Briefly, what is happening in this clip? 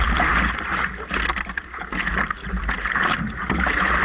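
Water sloshing and splashing against a stand-up paddleboard right at its nose-mounted camera as the board is paddled through choppy water, in irregular surges of splash.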